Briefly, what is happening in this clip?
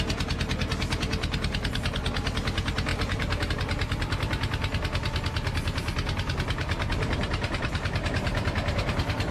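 Fishing boat's engine running steadily under way, with a rapid, even pulse.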